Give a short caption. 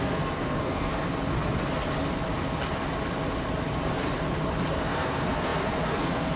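Gusty wind buffeting the microphone, a dense steady rush heaviest in the low end, with a faint steady hum underneath.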